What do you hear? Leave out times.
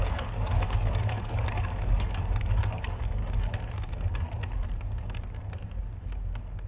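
A turntable spinning a paint-covered board, running with a steady low rumble and many small ticks as paint flies off onto plastic sheeting.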